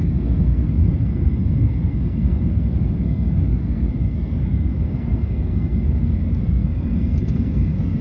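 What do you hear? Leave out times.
Cabin sound of a Boeing 737-900 landing.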